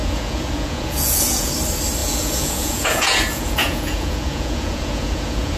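Engine hoist working under the weight of a cast-iron V8 block hung on chains: a short hiss about a second in, then a loud metallic scrape about three seconds in and a single clack soon after.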